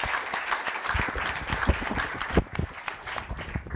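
Audience applauding, thinning toward the end, with low thuds from about a second in. The sound cuts off abruptly just before the end.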